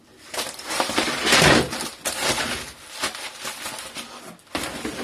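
Plastic wrapping and cardboard packaging rustling and crinkling as a wrapped car trim panel is handled in its box, loudest about one and a half seconds in, with a shorter rustle near the end.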